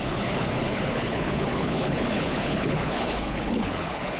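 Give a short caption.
Car cabin noise while driving: a steady hum of engine and tyres.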